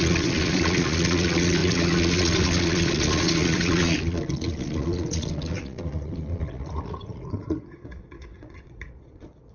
Sound effects > Objects / House appliances
WATRPlmb-Samsung Galaxy Smartphone, CU Sink Turn On, Run, Off, Drain Nicholas Judy TDC
A sink turn on, run, off and drain. Recorded at Cold Harbor Family Medicine.